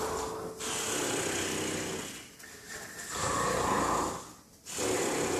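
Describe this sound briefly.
Staged snoring: about four long, breathy snores with short pauses between, a person pretending to be fast asleep.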